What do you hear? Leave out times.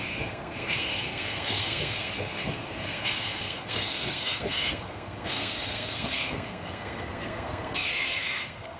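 Electric multiple-unit train rolling slowly along a station platform with a steady rumble of wheels on rail.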